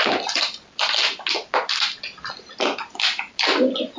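Plastic toy wrapper crinkling as it is pulled open by hand, a run of short, irregular crackles.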